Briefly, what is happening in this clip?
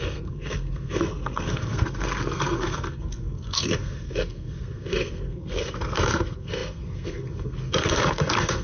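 Crisp potato chips being chewed, with a steady run of short crunches.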